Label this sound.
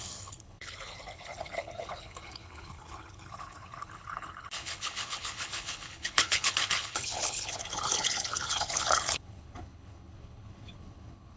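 kitchen knife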